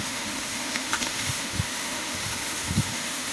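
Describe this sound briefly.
Steady sizzling hiss of hot oil and fried onions in a large aluminium cooking pot as raw chicken pieces go in.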